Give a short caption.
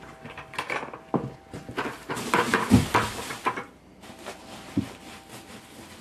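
Dry pine wood shavings scooped by hand into a plastic bucket with rustling and scraping.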